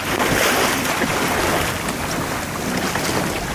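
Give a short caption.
Wind on the microphone and water washing along the hull of a small open sailboat under sail, a steady hiss that swells and eases.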